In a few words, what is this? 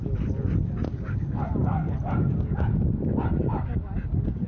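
dog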